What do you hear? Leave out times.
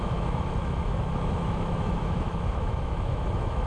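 Small 97cc motorcycle engine running at a steady, even speed while being ridden, over a dense low rumble.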